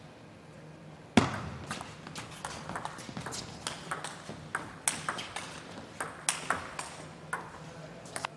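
Table tennis rally: a loud sharp hit about a second in, then a quick, irregular run of sharp clicks as the ball strikes bats and table, which stops near the end.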